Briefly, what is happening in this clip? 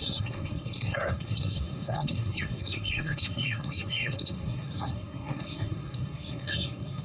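Grey francolins chirping as they forage: many short high chirps, a few quick trills of repeated notes, and now and then a brief falling call.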